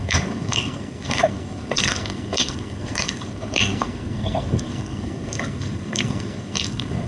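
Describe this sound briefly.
A person chewing steamed momo dumplings.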